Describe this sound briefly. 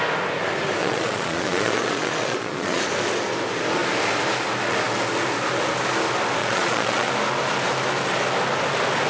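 A pack of GM Crate Late Model dirt-track race cars running together at speed, their GM crate V8 engines blending into one loud, steady, unbroken drone.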